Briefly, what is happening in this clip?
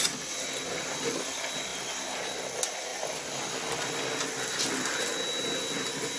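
Dyson V8 cordless stick vacuum running steadily on a concrete floor.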